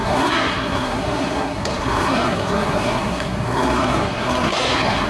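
A set of seated calf raises on a plate-loaded machine: a swell of sound about every two seconds, in time with the reps, with the strongest one near the end.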